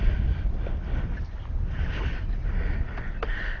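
Low wind rumble on the camera microphone with faint on-and-off rustling; the dirt bike's engine is silent, not running.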